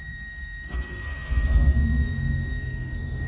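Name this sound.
van engine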